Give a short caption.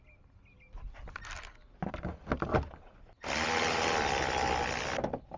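Clicks, taps and rattles of hand tools and plastic trim being worked.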